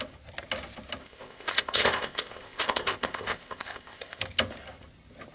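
Irregular small metallic clicks and scrapes as a nut is turned by hand on a battery terminal stud to fasten a wire's ring terminal, with wires rustling against each other.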